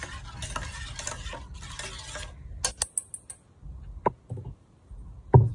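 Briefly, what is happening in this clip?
Metal spoon stirring a wet food mixture in a stainless steel bowl, scraping softly with many small clinks against the bowl.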